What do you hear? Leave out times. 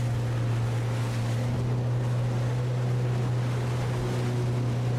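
Motorboat engine running steadily under way.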